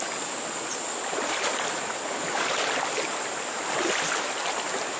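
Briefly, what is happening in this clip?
People wading through a shallow river.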